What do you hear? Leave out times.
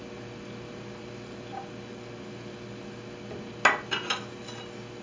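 Dishware and utensils being handled on a kitchen counter.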